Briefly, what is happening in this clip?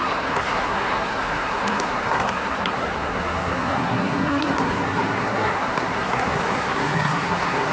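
Steady outdoor traffic noise.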